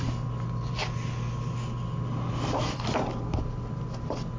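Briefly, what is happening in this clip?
A page of a paperback coloring book being turned by hand: a few soft paper rustles and light taps.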